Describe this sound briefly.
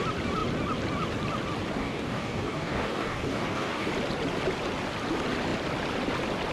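Beach ambience: a steady rush of sea surf, with many short high chirps repeating over it.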